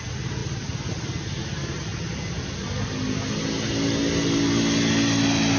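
A motor engine running at a steady speed under a low rumble, growing louder with a steady hum from about halfway through.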